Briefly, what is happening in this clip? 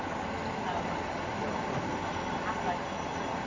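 Busy street-food stall sound: chicken balls deep-frying in a large pan of oil under a steady rumble, with background voices throughout.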